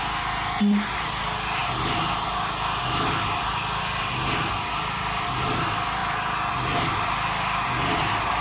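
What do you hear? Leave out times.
Steady engine and machinery hum on a building site.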